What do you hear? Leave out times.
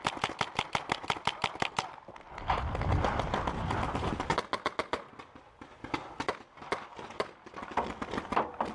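Paintball markers firing rapid strings of shots in several bursts.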